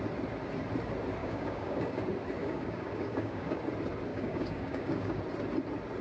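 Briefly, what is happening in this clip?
Narrow-gauge Quarry Hunslet steam locomotive running at speed, heard from just behind its tender: a loud, steady, rapid clatter of engine and wheels on the rails.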